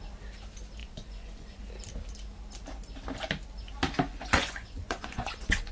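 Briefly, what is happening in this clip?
Metal cooking pots and aluminium bowls clinking and knocking against each other, with some hot liquid being poured. Scattered clinks throughout.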